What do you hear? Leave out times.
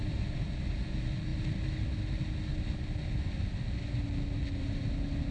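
Steady travel noise on a moving action camera: heavy wind rumble with a hiss above it, and a humming vehicle tone that comes and goes and drifts slightly in pitch.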